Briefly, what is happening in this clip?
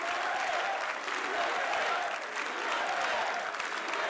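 Large audience clapping.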